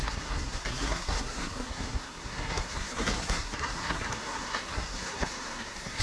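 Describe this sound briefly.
Mountain bike ridden through a rock garden: tyres and frame knocking and rattling on the rocks, many sharp knocks over a constant low rumble.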